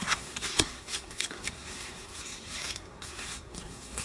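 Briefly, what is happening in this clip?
Cardstock flower petals being handled and pressed down by hand: light paper rustling with scattered clicks and taps.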